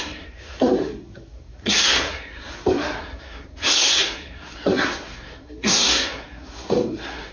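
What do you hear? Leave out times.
A man breathing hard from exertion.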